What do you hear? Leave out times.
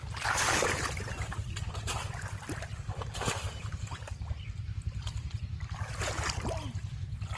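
Irregular splashes and sloshing in shallow muddy water as a bamboo polo fish trap is plunged down and a person wades.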